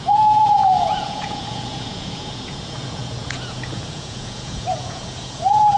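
An owl hooting twice, each a drawn-out single-pitched hoot of about a second that drops off at the end, over a faint steady night-time hiss.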